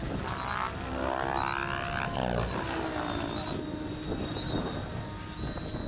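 Compass 7HV radio-controlled helicopter in flight: its rotor sound rises in pitch for about a second, then a sudden loud whoosh comes about two seconds in, with the pitch dropping after it.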